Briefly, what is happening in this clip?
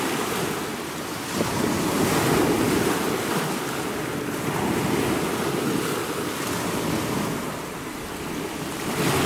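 Ocean waves breaking and washing up on a sandy beach.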